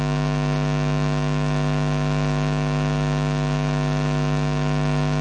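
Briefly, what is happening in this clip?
Loud, steady electrical mains buzz in the microphone and sound-system feed: a low hum with many overtones that does not change.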